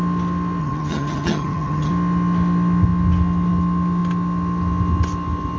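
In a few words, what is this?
machine hum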